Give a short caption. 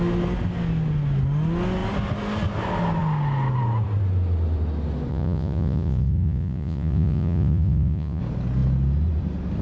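BMW E36 drift car's engine revving hard on the throttle through slides.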